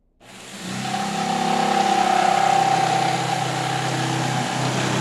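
Corded Skil jigsaw starting up about half a second in and cutting through a wooden board at a steady speed: motor whine with the blade sawing through the wood.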